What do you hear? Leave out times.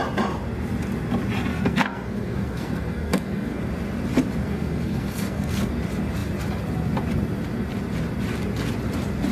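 Gloved hands mixing green onions into thick chili seasoning in a large metal basin: wet squishing with scattered sharp clicks and taps against the basin, over a steady low hum.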